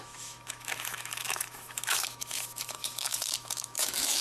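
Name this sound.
card pack wrapper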